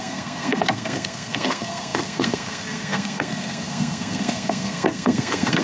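Thin plastic water bottle crinkling and clicking in scattered sharp snaps as fingers push the cut flaps of its side inward.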